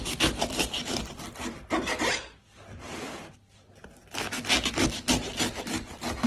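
Knife sawing back and forth through the crisp baked crust of a casatiello bread ring, a rapid rasping scrape on each stroke. Two bouts of sawing with a pause of about two seconds between them.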